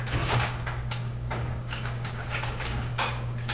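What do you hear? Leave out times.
Irregular clicks, taps and scrapes of day bed frame parts and bolts being handled and fitted during assembly, over a steady low hum.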